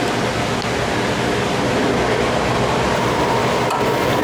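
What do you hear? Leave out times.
Push button of a Go Power remote on/off switch pressed to turn on an inverter.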